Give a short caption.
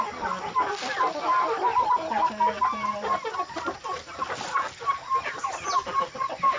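A flock of chickens clucking.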